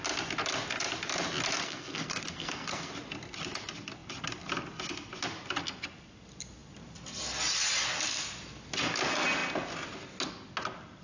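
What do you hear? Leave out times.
Screwdriver backing screws out of the plastic control panel of a Canon inkjet printer: dense, irregular small clicks and scrapes of the tip in the screw heads and of the plastic housing being handled.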